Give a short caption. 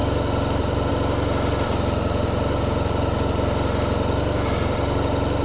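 Motorcycle engine idling steadily at an even pitch.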